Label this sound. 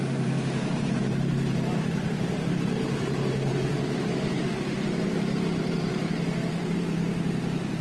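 boat engine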